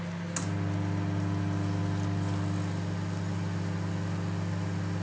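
Midea microwave oven running with a steady low hum. Under half a second in there is a sharp click, and the hum steps up louder and fuller.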